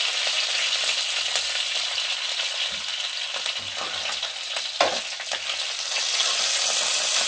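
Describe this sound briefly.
Meat sizzling steadily in hot oil in a nonstick frying pan on an electric hotplate, with a few sharp clicks of metal tongs against the pan as pieces are turned and lifted.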